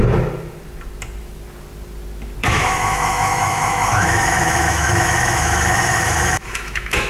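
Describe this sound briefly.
A hard clunk as the steel mixing bowl goes onto the KitchenAid stand mixer.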